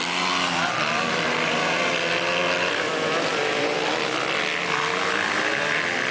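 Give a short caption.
Several motocross bikes racing, their engines revving up and falling back with the throttle, with several engine pitches overlapping.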